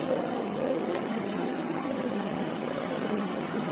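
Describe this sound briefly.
Steady street noise of passing motorbike traffic and indistinct voices.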